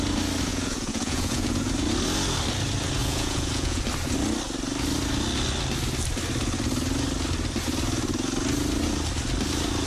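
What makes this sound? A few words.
motorcycle engine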